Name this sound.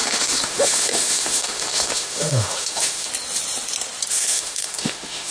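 rustling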